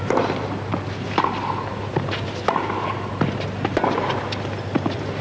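Tennis rally: a tennis ball struck by rackets about every second and a half, with ball bounces between the hits and a few short squeaks after some shots.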